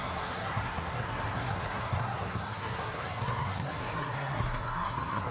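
Basketball being dribbled on a gym floor during live play, over a steady background of voices in a large hall.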